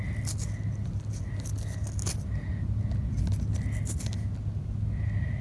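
Fingers rubbing and scraping damp soil off a small dug metal button, giving scattered light crackles and scrapes. Under it runs a steady low hum, with faint short high beeps repeating irregularly.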